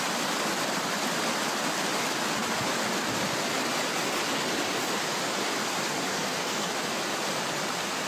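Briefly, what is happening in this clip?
Fast-flowing, swollen brook rushing over rapids.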